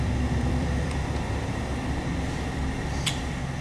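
Steady low mechanical hum, with a single sharp click about three seconds in.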